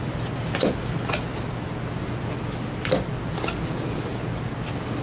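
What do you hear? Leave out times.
Playing cards being flipped and laid down on a wooden table, one after another from the stock pile: three pairs of short light snaps.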